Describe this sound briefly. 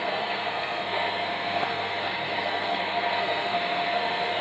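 Steady FM radio hiss from a Unitra T7010 tuner through a loudspeaker, with a faint steady whistle running through it. No station is tuned in while the FM band is being realigned.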